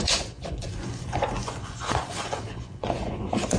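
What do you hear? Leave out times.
Gloved hands handling a new smartphone, its charger and the packaging.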